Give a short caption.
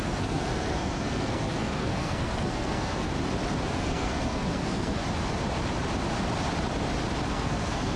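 Steady road noise of a moving car: tyre rumble mixed with wind noise on the microphone, holding an even level throughout.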